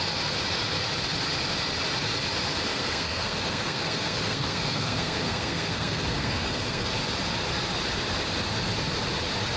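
Steady jet aircraft noise: an even rushing whine with a strong high hiss that holds at one level throughout.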